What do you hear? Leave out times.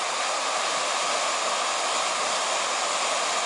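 Water pouring over a small waterfall's rock ledges and running on through the rocky stream below: a steady, even rush.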